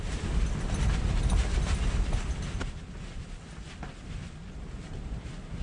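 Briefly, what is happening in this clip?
Strong wind buffeting an ice-fishing shelter.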